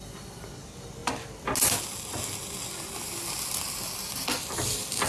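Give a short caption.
Skewered corn cobs sizzling on a wire grill rack over a stove.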